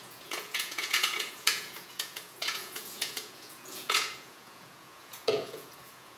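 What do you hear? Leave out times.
A spoon stirring fast inside a plastic blender jar of aloe vera juice.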